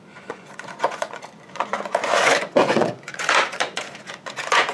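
A small cardboard collectible-figure box being opened by hand and a Funko Dorbz vinyl figure taken out of its packaging: a run of clicks, scrapes and rustles, with several louder rustling bursts.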